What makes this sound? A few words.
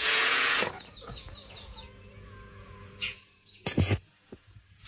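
power tool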